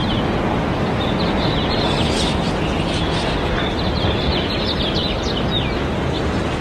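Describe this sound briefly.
Birds chirping and trilling, with many short calls scattered over a steady background hiss.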